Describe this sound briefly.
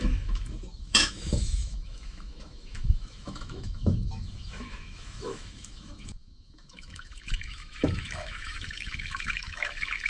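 Water pouring and splashing in a kitchen.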